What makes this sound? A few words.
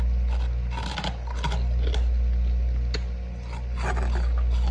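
frost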